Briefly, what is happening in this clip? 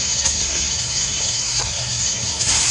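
Steady high-pitched insect chorus over a low rumble.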